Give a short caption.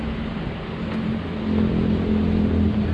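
A motor vehicle engine running.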